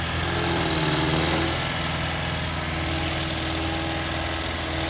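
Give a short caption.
Diesel engine of a Ford farm tractor working hard under load as it pulls a weight-transfer sled.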